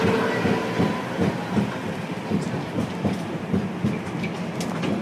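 Ride aboard a zoo's tour road train: the carriage rattles and knocks unevenly over a steady running rumble as it drives along. A steady hum fades out about half a second in.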